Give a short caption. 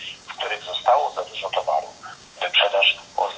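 Speech only: a voice talking steadily in short phrases, thin and tinny with no bass or treble, like speech heard over a telephone line.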